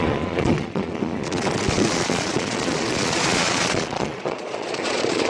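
Many fireworks and firecrackers going off across a city at once: a continuous din of crackling, with sharp single bangs scattered through it, the loudest about half a second in and again near the middle.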